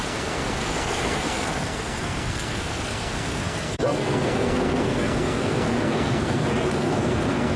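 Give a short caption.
Loud, steady rushing noise of ocean surf at the beach.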